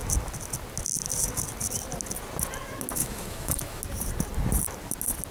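Scattered sharp clicks and a brief rustle, irregularly spaced: handling noise from a phone camera carried while walking.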